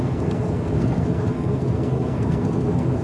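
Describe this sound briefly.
ATR 72-500 twin turboprop engines and propellers heard from inside the passenger cabin as the plane taxis.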